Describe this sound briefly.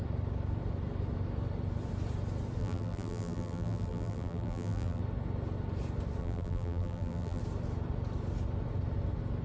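Steady low hum of a car idling in slow traffic, heard from inside its cabin.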